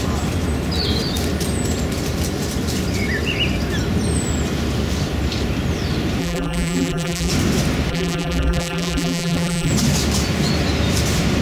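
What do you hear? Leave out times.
Outdoor park ambience: a steady low background rumble with small birds chirping now and then.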